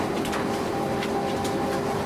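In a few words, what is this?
machine hum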